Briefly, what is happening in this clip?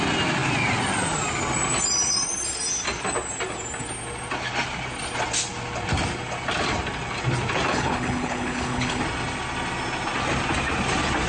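Autocar ACX garbage truck with a Dadee Scorpion automated side-loader arm pulling up along the curb.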